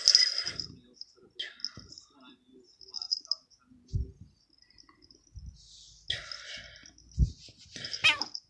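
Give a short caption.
A person's breathy, voiceless laughter in several short bursts.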